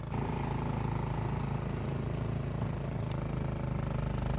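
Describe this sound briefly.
Toro Power Max 828 two-stage snowblower running under load.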